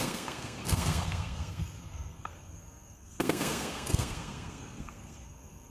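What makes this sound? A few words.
fireworks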